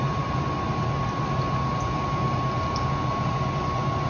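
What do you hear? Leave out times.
Dried salted fish (tuyo) frying in hot oil in a pan, a steady sizzle, with a thin steady tone running underneath.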